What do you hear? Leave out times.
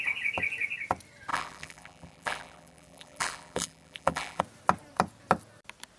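Cleaver knocking through soft cubes of congealed blood onto a wooden chopping block, in irregular single chops, some in quick runs.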